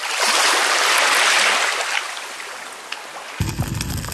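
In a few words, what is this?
lake waves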